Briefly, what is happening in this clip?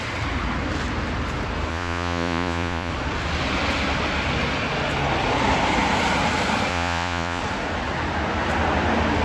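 Street traffic.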